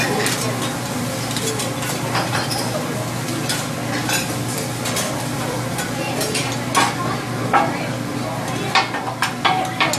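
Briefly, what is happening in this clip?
Food sizzling on a teppanyaki flat-top griddle while the chef's metal spatulas scrape and tap against the steel.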